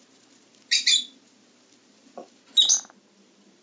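Pet lovebirds chirping in a cage: a short, high double chirp about a second in, and a louder, sharp chirp near three seconds.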